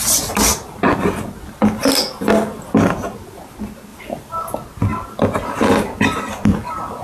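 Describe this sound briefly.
Things being handled on a woodblock carver's bench: scattered clinks and knocks of tools and objects being set down on wood, with a few bursts of paper rustling as a printed sheet is laid over the block.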